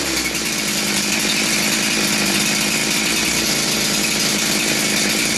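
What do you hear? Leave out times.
Husqvarna 372XP big-bore two-stroke chainsaw engine just after starting.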